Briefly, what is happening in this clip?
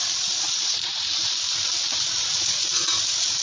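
Rice-and-potato tikkis shallow-frying in a little oil on a nonstick tawa.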